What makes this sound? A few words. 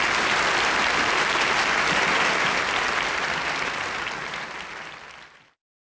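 audience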